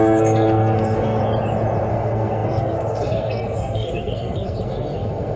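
A low, steady-pitched tone that comes in suddenly with a few clicks and fades over about a second and a half, over a steady outdoor hiss with birds chirping faintly.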